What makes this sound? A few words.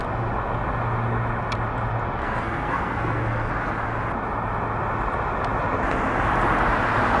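traffic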